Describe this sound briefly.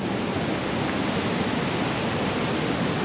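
Rushing white water of a mountain stream cascading over rocks close by: a loud, steady, even rush.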